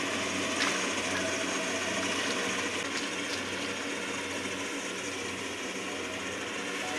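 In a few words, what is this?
combine harvester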